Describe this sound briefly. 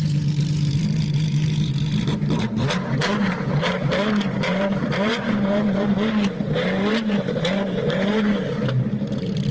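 A decat Ferrari F50's V12, its catalytic converters removed, idling loudly and steadily.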